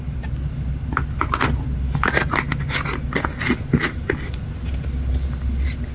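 Plastic screw-top lid being set on a plastic slime tub and twisted shut: a run of faint clicks and scrapes, sharpest in the middle, then stops.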